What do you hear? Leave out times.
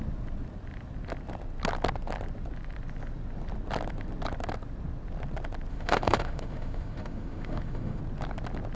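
Steady rumble of wind and road noise on the microphone of a camera riding on a moving bike. Several sharp clicks and rattles come through.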